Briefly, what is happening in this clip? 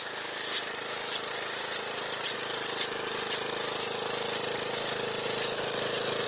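Small engine of a Leshy 2x2 fat-tyred all-wheel-drive mini motorcycle running and revving as it rides through snow, its pitch rising and falling with the throttle.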